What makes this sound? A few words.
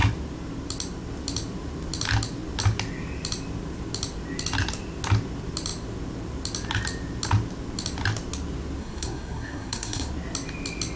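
computer keyboard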